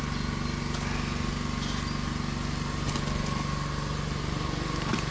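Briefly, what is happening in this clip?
Laser level receiver beeping as it is held in the laser beam.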